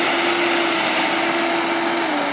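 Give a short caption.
New Holland T8390 tractor's diesel engine working hard at full throttle, pulling a three-furrow plough through the soil, with a steady whine over the engine noise.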